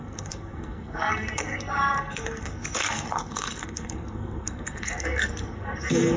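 Brown eggshell cracked against a white ceramic bowl, a sharp crack about two and a half seconds in, then a duller knock near the end.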